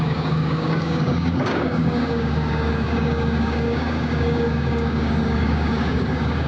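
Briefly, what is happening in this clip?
Kobelco SK200 hydraulic excavator's diesel engine running steadily under load as it digs and swings.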